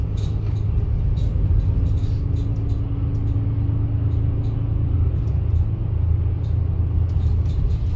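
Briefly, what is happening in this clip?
Double-decker bus's engine and drivetrain running at road speed, heard inside the upper deck: a steady low rumble with scattered light ticks and rattles.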